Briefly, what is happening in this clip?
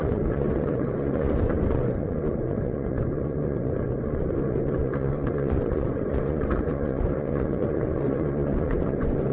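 Vehicle engine running as it drives a rough dirt track, under heavy wind buffeting on the microphone. The engine note holds fairly steady.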